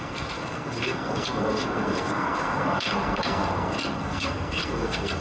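Gloved hand working on a car's steering knuckle behind the brake dust shield: rubbing and handling noise broken by a scatter of light, sharp clicks and ticks from small metal parts.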